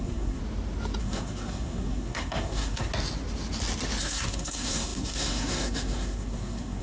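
Hard plastic graded-card slabs handled and swapped: a few sharp plastic clacks about two to two and a half seconds in, then a rustling scrape as a slab slides against the others and the hands.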